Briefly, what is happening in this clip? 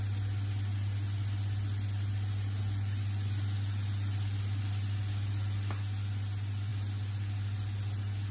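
Bacon and beef patties sizzling on an electric griddle, an even hiss, under a loud, steady low hum.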